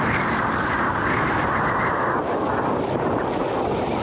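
Strong wind blowing across the microphone, a steady rushing noise that swells a little now and then.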